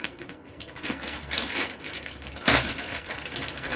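Plastic snack bag of polvilho biscuits crinkling as it is handled, in irregular crackles with one louder crackle about two-thirds of the way through.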